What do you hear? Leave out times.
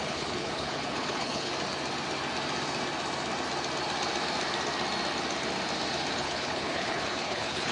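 Three radial engines of a Junkers Ju 52 trimotor running steadily at idle on the ground, their propellers turning, a constant low drone with a rough, uneven beat.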